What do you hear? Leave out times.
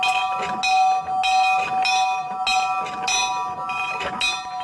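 A post-mounted bell rung by its pull rope.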